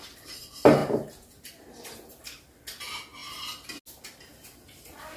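Chopsticks and spoons clinking and scraping against ceramic bowls during a meal, with scattered light taps and one louder short sound about half a second in.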